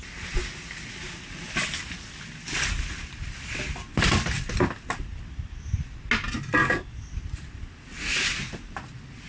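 Wooden poles knocking and clattering against one another as they are handled, with scraping and rustling in between. The loudest clatters come about halfway through and again a couple of seconds later.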